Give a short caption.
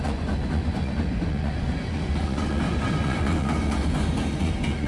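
CSX local freight locomotive's multi-chime air horn sounding three long blasts.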